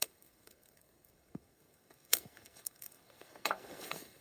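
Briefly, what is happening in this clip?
Handling noises from gloved hands: scattered small clicks and taps.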